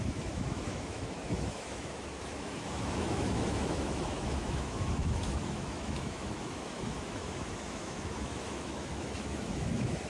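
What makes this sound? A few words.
wind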